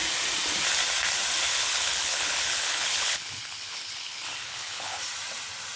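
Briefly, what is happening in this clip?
Food frying in a hot pan.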